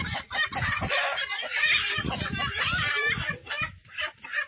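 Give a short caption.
Chickens squawking and clucking over and over, one chicken being grabbed and carried by hand.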